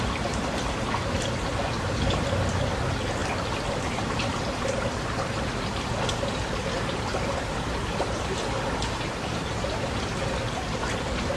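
Steady rain with water running and trickling, and scattered light taps of drops.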